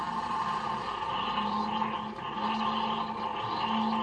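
A small electric kitchen appliance running steadily, giving a constant motor hum with a higher whine above it.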